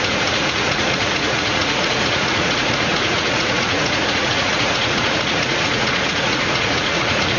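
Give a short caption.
MBO T49 buckle paper folder running steadily at high speed, feeding sheets through its rollers and belts and letter-folding them: a continuous, even mechanical rattle with no pauses.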